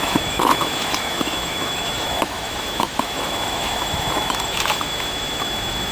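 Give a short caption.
A hand trowel and a metal bucket knocking and clinking as compost is scooped out of the bucket: a handful of sharp, scattered knocks with soft scraping between them.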